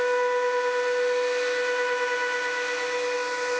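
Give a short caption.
Festool electric sander running steadily on 120-grit paper, sanding solid ash: a constant high whine with overtones, holding one pitch throughout.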